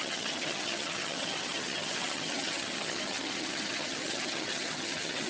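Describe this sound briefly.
Waterfall cascading down a rock face and splashing over rocks into a shallow pool: a steady rushing hiss of falling water.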